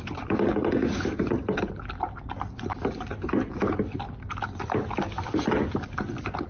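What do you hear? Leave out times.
American Bully dog eating from a stainless steel bowl: irregular chewing, slurping and licking, with frequent sharp clicks against the metal bowl.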